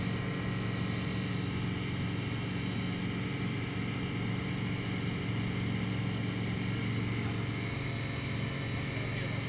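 Light floatplane's piston engine and propeller running steadily in cruise, heard from inside the cockpit, fading out at the very end.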